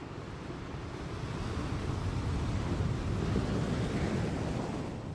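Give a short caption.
Sea waves washing on a shore.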